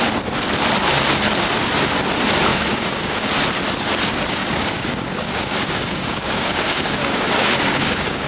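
Strong wind buffeting the microphone in gusts, over water rushing and splashing along the hull of a small sailing dinghy moving through choppy water.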